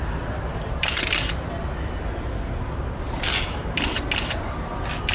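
Camera shutters clicking in quick bursts of several clicks each, four or so times over a few seconds, over a faint steady low background.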